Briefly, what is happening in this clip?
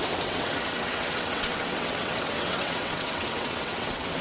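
Heavy rain pouring down in a steady hiss, drumming on pavement, parked cars and roofs.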